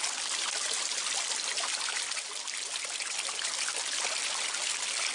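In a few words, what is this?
running water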